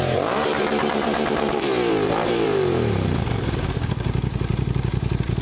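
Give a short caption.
2003 Yamaha TDM 900's parallel-twin engine through a Race Guns aftermarket exhaust.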